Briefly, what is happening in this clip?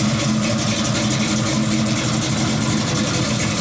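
A 468 cubic-inch big-block Chevrolet V8 in a 1970 Chevelle SS idling steadily.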